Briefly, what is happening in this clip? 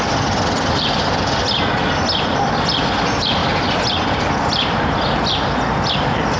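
Outdoor ambience.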